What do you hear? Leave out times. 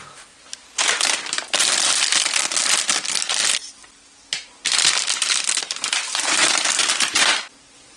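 Plastic snack packets crinkling in three long bursts as they are folded over and fastened with a 3D-printed bag clip, with scattered sharp clicks between the bursts.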